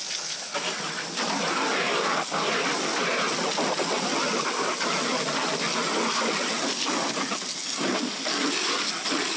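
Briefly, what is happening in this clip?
Water from a garden hose spraying onto a muddy ATV's frame.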